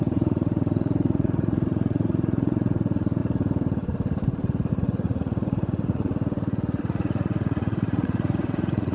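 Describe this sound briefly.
A motor vehicle's engine running steadily at a slow, even pace, easing off briefly a few times.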